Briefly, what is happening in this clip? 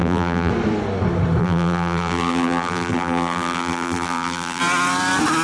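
Reynard K-14 Formula 3000 racing car's engine revving hard under full throttle, its pitch climbing and dropping again and again as the car accelerates, lifts and accelerates again.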